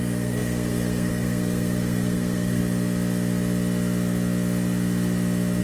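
The vibratory feeder pan of a Logical Machines S-5 bulk weigh-fill scale runs at high feed, about 90% power, during the bulk stage of a fill. It makes a loud, steady electric hum with many overtones as chicken meal pours off the pan into the bucket.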